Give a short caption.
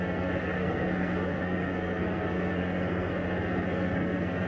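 Diesel engine of a semi truck hauling a cattle trailer, running steadily at low revs as the truck creeps forward: an even, unchanging low drone.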